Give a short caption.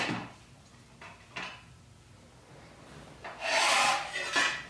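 CNC-cut diorama panels and tubing handled on a wooden tabletop: scattered knocks, clicks and scrapes as parts are picked up and set down.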